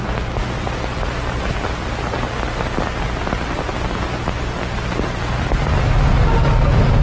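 Light rain pattering in a steady hiss, with scattered sharper drops. A low rumble grows in over the last two seconds.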